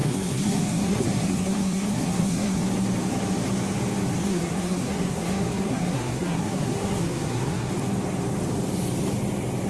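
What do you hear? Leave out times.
A party fishing boat's engines running steadily under way: a low, even drone, with the rush of water along the hull.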